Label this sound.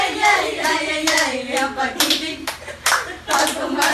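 hand clapping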